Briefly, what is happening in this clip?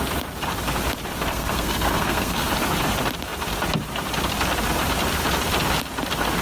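Rain falling on a car's windows and body, heard from inside the parked car.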